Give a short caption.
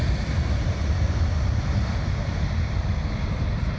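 Boeing C-17 Globemaster III's turbofan jet engines running, a high whine over a deep rumble.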